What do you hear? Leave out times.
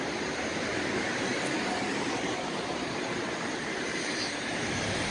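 Steady city traffic noise: an even hum of vehicles on a busy avenue, with no single standout sound.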